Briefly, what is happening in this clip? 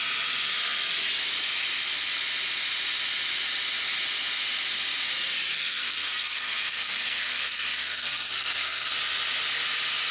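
CNC router with saw-blade and boring head running.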